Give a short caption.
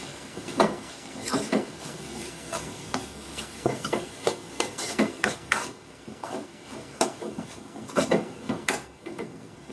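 Long steel spoon stirring grated carrot and coconut in a metal kadai, scraping the pan and clinking against its rim at an irregular pace.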